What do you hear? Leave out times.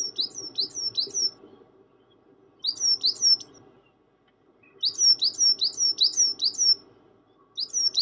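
Coal tit singing: phrases of quick, high, repeated notes, each sliding down in pitch, with short pauses between phrases.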